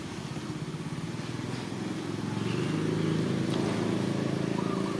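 A low, steady engine rumble with a fast even pulsing, growing louder about halfway through, like a motor vehicle running nearby.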